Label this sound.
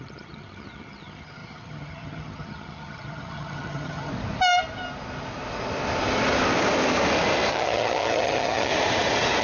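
freight train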